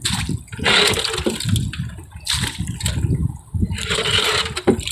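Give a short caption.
Sea water splashing and slapping against a small fishing boat in choppy waves, coming in repeated irregular surges.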